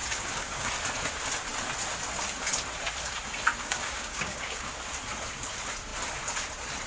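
Pigs munching and snuffling leafy vines, a steady patter of small wet chewing clicks, with one sharper click about three and a half seconds in.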